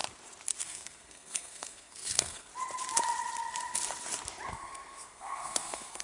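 Russian hounds baying in long drawn-out notes, beginning about two and a half seconds in and sometimes overlapping as two voices at once, the sound of hounds giving tongue on a chase. Before that come footsteps and sharp snaps of twigs on the forest floor.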